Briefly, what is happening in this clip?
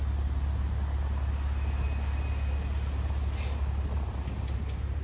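Diesel engine of a LiAZ-5292.60 city bus idling at a stop with a deep, steady hum.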